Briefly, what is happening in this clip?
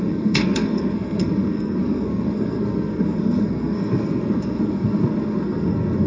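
Casino chips clicking a few times as they are counted and stacked into a chip tray.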